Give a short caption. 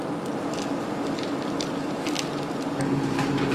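Hands shaping and cutting soft dough on a metal baking sheet: quiet squishing with scattered light clicks and ticks, over a steady low hum.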